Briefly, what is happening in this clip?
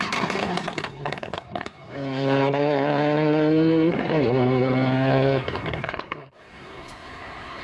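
Rally cars driven flat out on a tarmac stage, one after another, with abrupt cuts between the passes. Each engine's pitch climbs and drops back through the gear changes.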